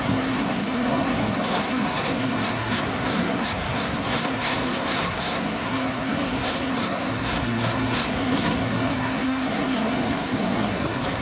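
Cordless power tool backing out the last bolts of a transmission pan, a string of sharp clicks in the middle, over a steady background hum.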